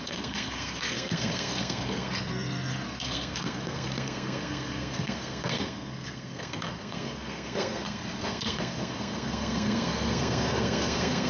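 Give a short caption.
Small metallic clicks, clinks and rustling from a car window regulator and its steel cable being handled and fitted by hand.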